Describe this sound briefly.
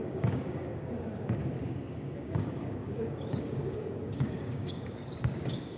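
Basketball game sounds in an echoing covered court: the ball bouncing on the concrete floor, with shoe squeaks and players and spectators talking in the background.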